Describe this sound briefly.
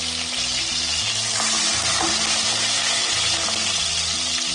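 Hot oil sizzling steadily in a steel pot on a gas stove, a tempering of fenugreek seeds for tamarind gravy, with a few light clicks as the pot is handled.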